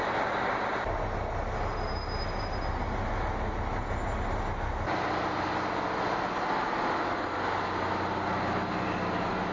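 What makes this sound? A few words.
diesel train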